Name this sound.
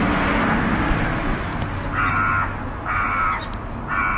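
crow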